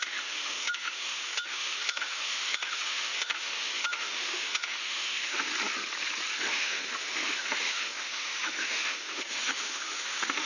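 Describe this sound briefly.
A whole crab frying in oil and masala in a large iron wok, sizzling steadily.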